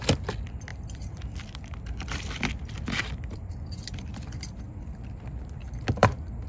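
A key ring jangling and scratching as a key is worked along the packing tape of a cardboard box, with several sharp clicks, the loudest near the end, over a steady low rumble. The sound cuts off suddenly just before the end.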